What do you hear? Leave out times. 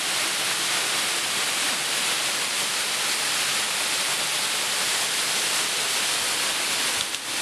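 Waterfall rushing: a loud, steady hiss of falling water.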